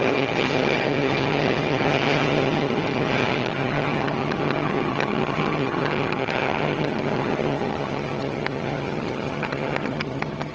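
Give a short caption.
Airbus A330-300 airliner's jet engines at climb power as it climbs away after take-off.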